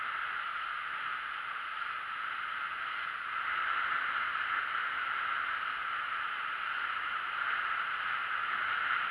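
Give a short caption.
Mountain bike rolling down a track.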